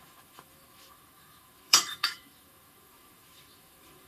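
A metal spoon clinks against a dish as potato sabzi is spooned into a lunch box compartment: a couple of light taps early, then two sharp clinks in quick succession about two seconds in.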